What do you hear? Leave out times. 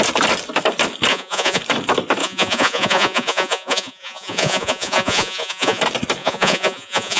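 Hail striking a car's windshield and roof, heard from inside the car.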